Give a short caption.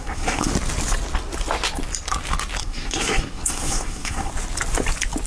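Close-miked eating sounds: irregular crunchy clicks, cracks and wet smacks as spicy crab claws are bitten and chewed, shell crackling between the teeth.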